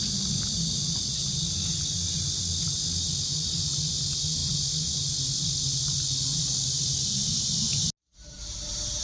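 A steady high hiss with a low rumble beneath it, cutting out abruptly about seven and a half seconds in and coming back a moment later.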